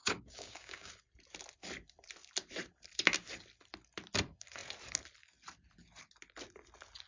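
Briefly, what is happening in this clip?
Hands squeezing and folding a large mass of slime mixed with clay and makeup, making sharp wet crackles and pops.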